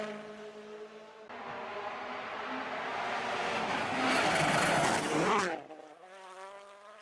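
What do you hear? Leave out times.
Three World Rally Cars, 1.6-litre turbocharged four-cylinders, passing at speed one after another on a gravel stage, their engines revving hard, pitch rising and dropping with throttle and gear changes, over the hiss of tyres on gravel. The first is already fading away.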